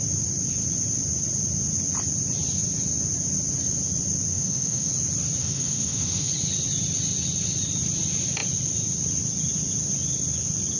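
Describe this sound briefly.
A steady, unbroken high-pitched insect drone over a low, even rumble, with a few faint clicks.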